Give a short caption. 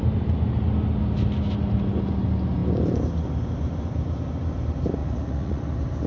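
Heavy truck's engine and road noise heard from inside the cab while driving: a steady low rumble.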